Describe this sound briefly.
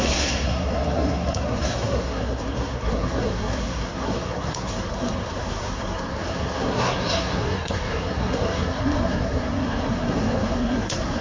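CSX diesel locomotive running as it slowly pulls tank cars and a caboose around a sharp curve, its engine a steady low hum, with wheel flanges squealing in sliding tones and scattered sharp clicks from the wheels on the rails.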